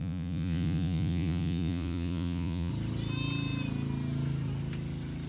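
A small engine running steadily at idle, a low, even hum. A brief thin high chirp sounds about three seconds in.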